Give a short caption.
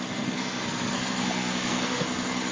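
Kubota B6200D compact tractor's three-cylinder diesel engine running steadily under load, towing a trailer uphill through ploughed soil.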